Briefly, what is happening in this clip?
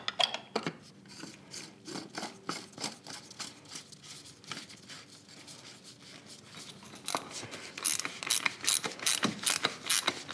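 Ratchet clicking as the oil filter housing cap is screwed down and tightened to torque.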